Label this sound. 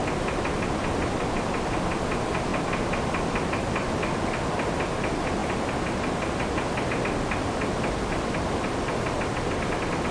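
ticking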